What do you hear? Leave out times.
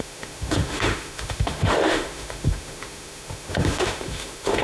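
Hands handling trading cards and shrink-wrapped card boxes: scattered quiet taps and clicks with short bursts of plastic crinkling and tearing as the wrap comes off a box.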